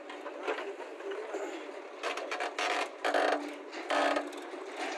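JCB 3DX backhoe loader's engine and hydraulics working as the rear bucket digs into soil, with a few louder surges in the second half.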